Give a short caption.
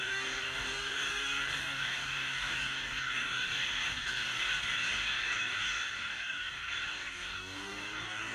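Sport motorcycle engine running at road speed under heavy wind rush on the microphone.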